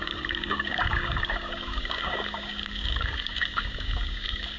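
Underwater camera audio: water moving and rumbling against the camera, with a faint scattered crackle of clicks.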